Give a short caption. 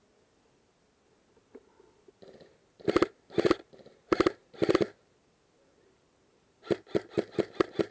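Airsoft rifle firing close by.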